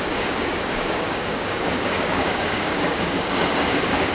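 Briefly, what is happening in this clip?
JR East 209 series electric train rolling past, its wheels clicking over rail joints and points as the running noise slowly builds.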